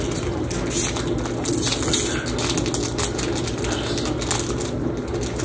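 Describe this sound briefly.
Pokémon trading cards and booster-pack wrapper being handled: light rustling and soft clicks as cards are flipped and sorted, over a steady low hum.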